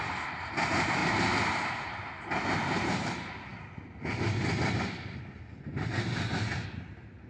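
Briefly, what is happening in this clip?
Steel wheels of a freight train of tank cars clattering over the track in a steady rhythm.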